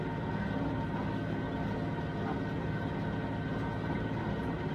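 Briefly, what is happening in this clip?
John Deere 5055D tractor's diesel engine running steadily at a constant speed.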